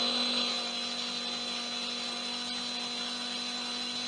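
Cordless drill running at steady speed, spinning a homemade wire-mesh parts basket mounted on a steel rod in its chuck: a steady motor hum with a high whine above it. It drops a little in loudness just before a second in and then holds steady.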